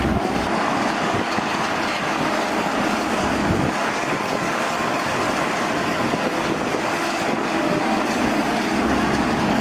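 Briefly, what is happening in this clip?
Shantui DH17C2 crawler bulldozer working as it pushes dirt with its blade: its diesel engine runs steadily under load while the steel tracks roll over the soil.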